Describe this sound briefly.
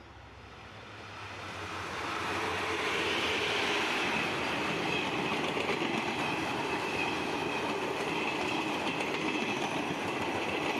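Diesel-hauled passenger train passing: a low engine drone as the locomotive approaches.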